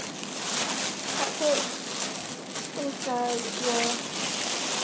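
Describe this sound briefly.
A clear plastic bag crinkling and rustling as a folded hoop petticoat is pushed into it, with cloth rustling. Short voice sounds break in a few times.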